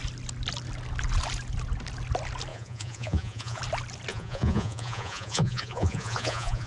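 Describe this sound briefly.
Canoe under way on choppy lake water: steady splashing and dripping from paddling and water lapping along the hull. About five sharp hollow knocks against the hull stand out as the loudest sounds.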